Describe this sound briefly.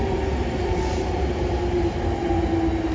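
Hankyu commuter train heard from inside the car: low running rumble with the traction motor's whine falling steadily in pitch as the train slows.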